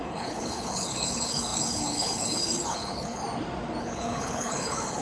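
Tokaido Shinkansen train at low speed through the station tracks, its wheels squealing in several shrill high tones over a steady low rumble. The squeal starts about half a second in and fades out near the end.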